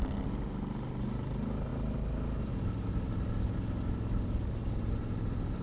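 Honda Africa Twin's parallel-twin engine running steadily under way, with wind noise over it.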